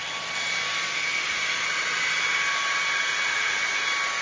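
Laser Tree K30 laser module's cooling fans running steadily just after the module is powered up: a steady whine over a rush of air.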